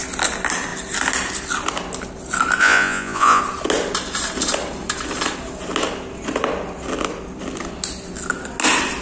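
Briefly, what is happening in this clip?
Shards of a broken terracotta kulhad (clay cup) bitten and crunched between the teeth close to the microphone: many sharp, irregular cracks in quick runs.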